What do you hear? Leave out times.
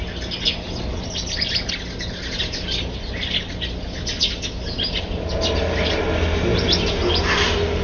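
Sparrows chirping close to the mic inside a nest box with tiny hatchlings.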